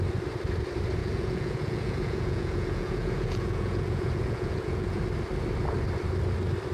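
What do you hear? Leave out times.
Steady low engine hum with wind rumbling unevenly on the microphone.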